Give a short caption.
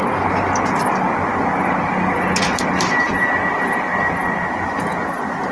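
Outdoor field ambience.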